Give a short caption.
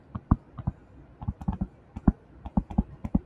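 Stylus tapping and clicking on a tablet or touchscreen while handwriting: a quick, irregular run of light ticks as each letter is written.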